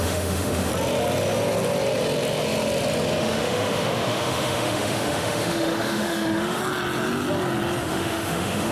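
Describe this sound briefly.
Lifted mud trucks' engines revving hard, the pitch rising and falling again and again, as they plow through a mud pit, with mud and water churning under the tyres.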